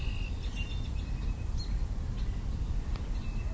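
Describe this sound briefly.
Several wild birds calling and singing.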